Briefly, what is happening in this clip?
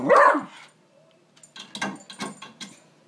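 West Highland White Terrier barking and whining while trying to reach its squeaky toy.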